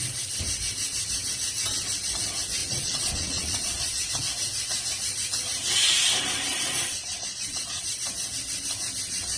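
Spoon stirring and scraping through a pan of cauliflower sabzi as the spices go in, with a few soft knocks. Under it is a steady, fast-pulsing hiss, and there is a louder rush of hiss lasting about a second around five and a half seconds in.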